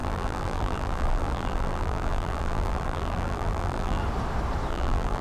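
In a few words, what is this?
bird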